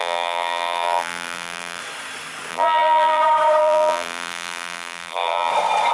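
Model railway train running past: a steady running noise cuts off about a second in, a horn sounds for about a second and a half in the middle, and the running noise comes back near the end.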